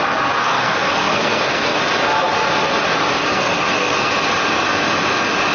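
CNC wood lathe turning a baluster blank, a steady machine noise of the spinning workpiece and cutter shaving wood.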